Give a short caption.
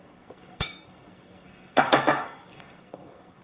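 Wooden spoon knocking against a glass bowl while stirring thin, half-cooked puran of mashed chana dal and jaggery.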